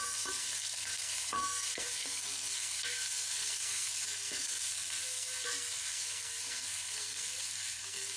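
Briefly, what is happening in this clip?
Grated ginger-garlic, green chilies and browned onions sizzling in hot oil in a steel pot, stirred with a wooden spoon that knocks and scrapes against the pot several times.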